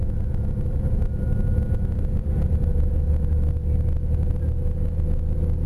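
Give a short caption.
Gillig transit bus running along the road, heard from inside the passenger cabin.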